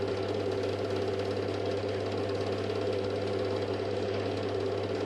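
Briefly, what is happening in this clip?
Film projector running with a steady mechanical whir and rapid rattle of the film transport, unchanging throughout.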